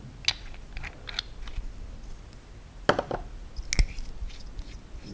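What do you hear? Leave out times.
Small cosmetic bottles and their plastic caps clicking and tapping against a glass dish as they are handled: about a dozen scattered light clicks.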